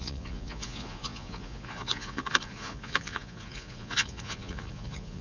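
A person chewing and biting into a sandwich, with scattered soft clicks and crackles over a quiet background.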